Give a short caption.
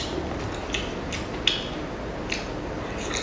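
Close-miked eating sounds: a person chewing and smacking on sauced prawns.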